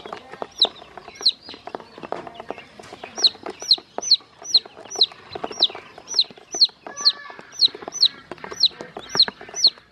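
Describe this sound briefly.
Chicks and ducklings peeping, with many small clicks of beaks pecking feed off a plastic basin.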